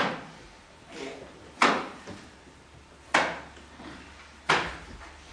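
Four loud, sharp strikes about a second and a half apart, each dying away with a short echo, with a few softer knocks between them.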